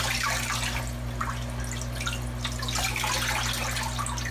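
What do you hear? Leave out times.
Water dripping and trickling as a soaked piece of wool fabric is wrung out by hand, over a steady low hum.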